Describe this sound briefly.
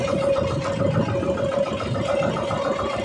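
Small outrigger fishing boat's engine running steadily with an even hum, over low rumbling wind and water noise.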